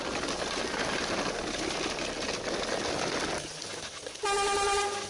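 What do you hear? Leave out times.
Plastic toy-truck wheels rolling over dry leaves and twigs, rustling and crackling.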